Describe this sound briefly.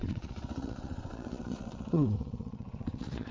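KTM 500 dirt bike's single-cylinder engine running steadily at low speed.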